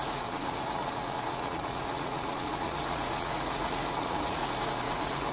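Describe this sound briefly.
Grinder motor running steadily with its abrasive wheel spinning, while a steel twist drill bit is pressed against it in repeated short touches, each a spell of high grinding hiss, to sharpen the bit's tip.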